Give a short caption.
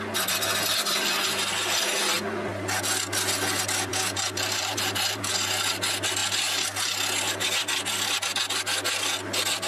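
Wood lathe motor humming steadily as it spins a square blank of African padauk.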